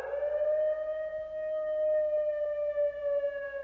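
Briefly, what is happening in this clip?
Police siren.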